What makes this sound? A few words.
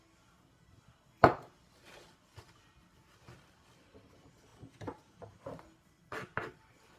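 knife chopping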